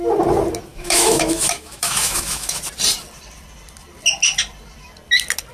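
A short whine-like call, in two parts, near the start. Then squishing and rustling as bare hands work mashed potato on a ceramic plate, and a few sharp clicks as a boiled egg's shell cracks in the second half.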